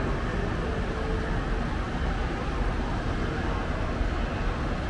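Steady hum of city road traffic: cars and trucks running on the roads below, heard at a distance.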